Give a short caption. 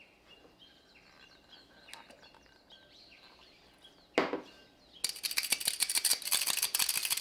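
Cake flour being sifted: a metal mesh sieve shaken rapidly over a glass bowl, making a fast, dense rattle.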